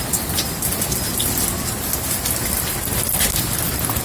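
Rain falling steadily, with scattered drops ticking and one sharp tap about three and a half seconds in.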